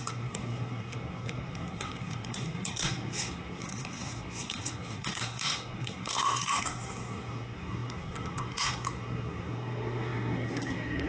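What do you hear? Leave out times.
Plastic toy fruit pieces and a plastic toy knife clicking and knocking against each other and a plastic cutting board: about ten scattered sharp taps and clacks with pauses between them, over a steady low hum.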